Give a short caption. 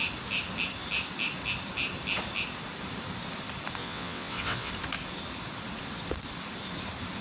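Night chorus of calling frogs and insects.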